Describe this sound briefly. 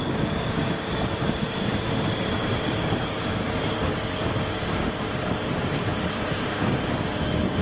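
Triumph Street Triple RS's 765 cc inline-three engine running at a steady cruise of about 50 mph, with wind rushing over the microphone. The level holds steady throughout, with a faint steady whine on top.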